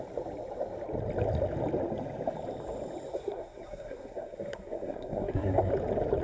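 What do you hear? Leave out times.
Scuba divers' regulator bubbles heard underwater in a pool.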